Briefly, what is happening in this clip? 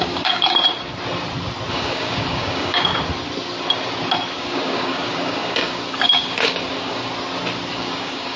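Steel timing gears and tools clinking and knocking against a bare Perkins four-cylinder diesel block as the gears are handled and fitted onto the timing gear train. Sharp metal clinks come in scattered clusters.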